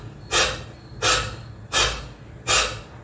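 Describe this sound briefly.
A man doing bhastrika (bellows breath) pranayama.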